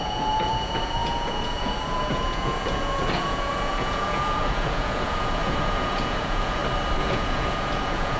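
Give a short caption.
R32 subway train running on the rails.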